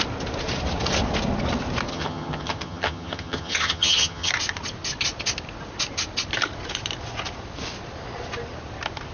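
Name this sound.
spray paint can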